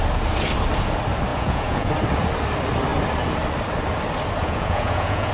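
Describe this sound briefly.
Steady roar of freeway traffic with the low drone of a heavy diesel tow-truck engine running, and a few light clanks.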